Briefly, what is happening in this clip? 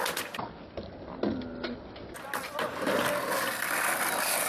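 Skateboard wheels rolling on tarmac, broken by several sharp clacks of the board popping and landing during tricks.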